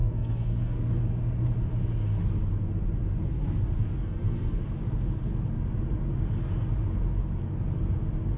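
Steady road noise inside a moving car's cabin: engine and tyre rumble at cruising speed. A low hum steps down slightly in pitch about two seconds in.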